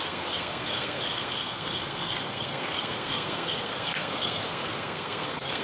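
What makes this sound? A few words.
ambience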